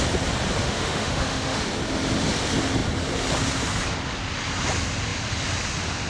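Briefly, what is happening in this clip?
Motorboat under way: wind buffeting the microphone and water rushing along the hull, over a steady low rumble.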